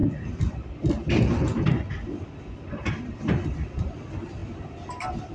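R142A subway car pulling out of a station, heard from inside the car: a steady low rumble broken by several loud clunks and rattles, the loudest about a second in.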